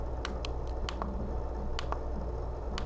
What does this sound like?
Sound effects > Objects / House appliances
A Fuji Instax Mini 9 camera button clicking. No servo motor.